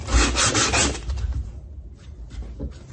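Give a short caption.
Hand sanding of a knife blade.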